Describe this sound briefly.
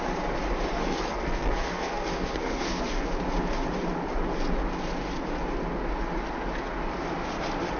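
Steady low rumble and road noise of a moving vehicle, continuous at an even level with no distinct knocks or horn.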